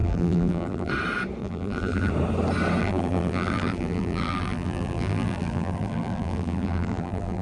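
Snow plow truck's engine running with tyres rolling through snow as it drives past. About five evenly spaced beeps sound during the first half.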